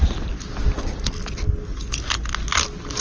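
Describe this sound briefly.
Knife crunching through the bones of snapper heads: a run of sharp crackling cuts and scrapes.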